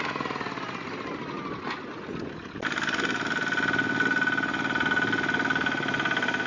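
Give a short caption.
Single-cylinder Kubota diesel of a two-wheel walking tractor running steadily under load as it hauls a trailer of rice sacks through mud and over dirt, with the wheels churning mud.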